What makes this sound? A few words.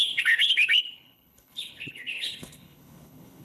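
bulbul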